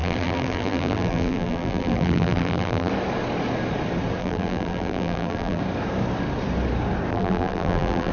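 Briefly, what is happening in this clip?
Mountain bike rolling over concrete, its tyre noise mixed with wind rumble on the GoPro's microphone.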